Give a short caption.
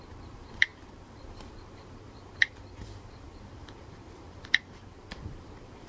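Short, sharp, pitched clicks like an iPhone keypad's tap sounds.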